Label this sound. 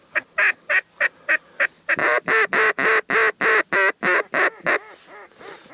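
duck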